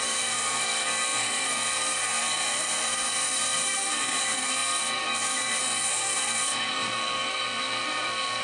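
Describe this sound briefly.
Airbrush compressor running with a steady mechanical whir, under the hiss of air from the airbrush as it sprays.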